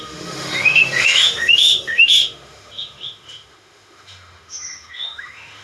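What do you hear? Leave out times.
Javan myna calling.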